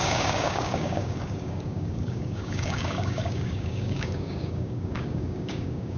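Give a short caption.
Water poured from a measuring cup into a wide pan of corn cob pieces.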